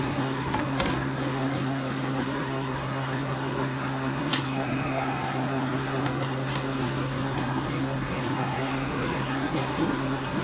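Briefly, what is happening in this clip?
Steady low hum over a constant hiss, broken by scattered sharp clicks.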